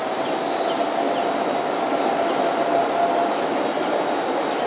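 Steady outdoor background hum with a low drone and a thin high whine, and a few faint short chirps in the first second and a half.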